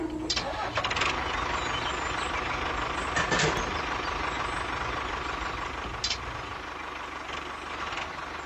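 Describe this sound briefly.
A held tone slides down in pitch.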